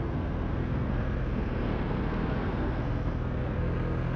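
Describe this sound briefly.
Paramotor engine and propeller running steadily in flight, mixed with wind rushing over the microphone.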